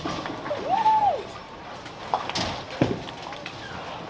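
Bowling-centre background noise: scattered sharp knocks and clatter over a steady hubbub, with a brief tone that rises and falls about a second in.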